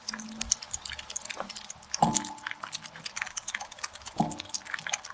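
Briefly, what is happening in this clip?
Close-miked eating sounds: chewy tteokbokki rice cakes in thick sauce being chewed, with many wet mouth clicks and smacks, and chopsticks tapping and scraping on a ceramic plate.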